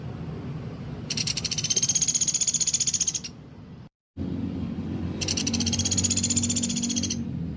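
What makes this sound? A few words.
woodpecker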